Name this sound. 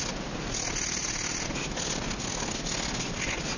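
pencil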